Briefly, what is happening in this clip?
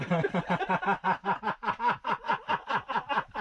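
A man laughing hard.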